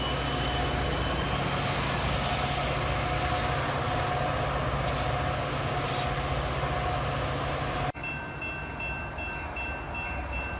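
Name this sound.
train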